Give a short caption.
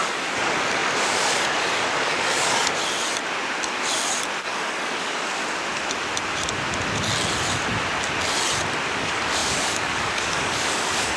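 A loud, steady hiss with faint crackles in it, like wind or radio static.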